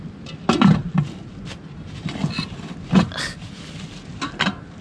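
Cast-iron Dutch oven lid being lowered and settled onto the pot with a metal lid lifter: a series of irregular metal clanks and scrapes, the loudest about a second in.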